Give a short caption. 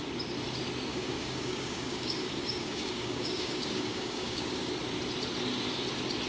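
Steady hum of a standing EF65 electric locomotive, with faint short high chirps now and then.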